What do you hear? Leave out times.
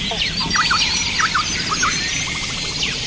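Many birds calling: quick whistled chirps and short downward-sliding calls, scattered through, with a brief rapid trill.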